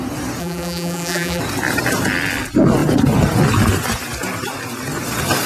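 Tall grass rustling against a camcorder carried through it, with a loud low thump and a brief rumble of handling or wind on the microphone about two and a half seconds in.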